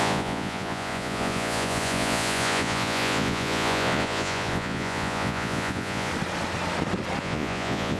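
Light helicopter on pontoon floats flying past, its rotor and engine a steady low hum, heard under heavy wind buffeting on the microphone and the wash of surf.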